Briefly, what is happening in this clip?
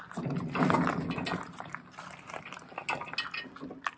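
Footsteps crunching on loose gravel.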